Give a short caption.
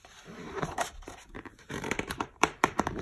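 Pages of a large hardcover picture book being turned by hand.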